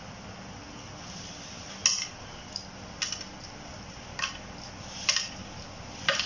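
Shell of a boiled egg being cracked and peeled off by hand: about six short, sharp crackles, spaced roughly a second apart from about one and a half seconds in.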